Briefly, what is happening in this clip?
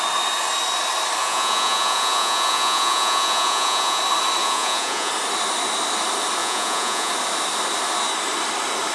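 Electric hot-air heater blowing steadily: a rush of air with a high motor whine that settles to full speed in the first moments. It is heating a cut in a rubber boot to drive out trapped water.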